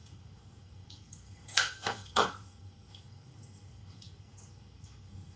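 Light clicks of hands, rings and bangles knocking against a stainless steel bowl while spice paste is stuffed into mackerel: three quick, sharp clicks about two seconds in, with fainter ticks around them.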